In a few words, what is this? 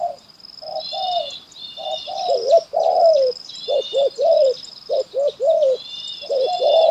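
dove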